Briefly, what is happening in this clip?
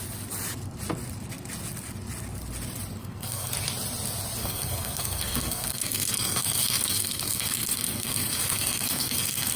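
A plastic bag of sliced pork, cheese and starch crinkling as seasoning is shaken in and the bag is worked to mix it. A few knocks follow.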